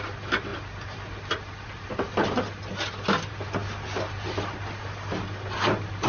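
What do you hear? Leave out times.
Galvanized sheet-metal stove pipe sections and an elbow knocking, clanking and scraping as they are handled and pushed together.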